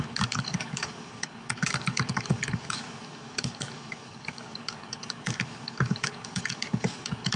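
Typing on a computer keyboard: irregular runs of key clicks with short pauses between them as a login email and password are entered, the clicks stopping shortly before the end.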